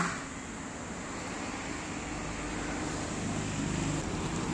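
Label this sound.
road traffic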